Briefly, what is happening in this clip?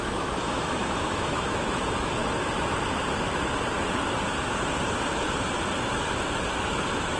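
Bond Falls: water rushing steadily over its rock ledges, a constant even roar with no let-up.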